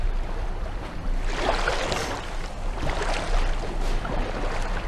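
Shallow water lapping and trickling over pebbles, coming in soft surges.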